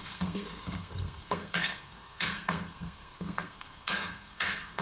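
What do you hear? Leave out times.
A long metal spoon stirs and scrapes in a stainless steel pot, clinking irregularly against the sides and bottom. Underneath, the onion, tomato-paste and spice mixture fries in oil with a steady sizzle.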